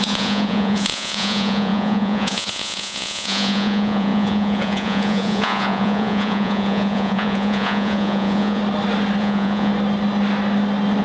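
MIG welder running a steady buzzing arc along a steel car frame rail, filling in a pitted frame. The buzz breaks off briefly about a second in and again for about a second at two and a half seconds in, where short hiss-like bursts come through.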